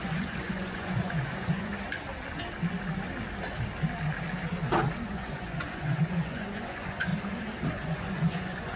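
Hot oil sizzling and bubbling in large deep-frying woks as a wire skimmer basket of fried chicken pieces is lifted out and held over the oil to drain. A few light metal clinks, the clearest about four and a half seconds in, and a low wavering hum run underneath.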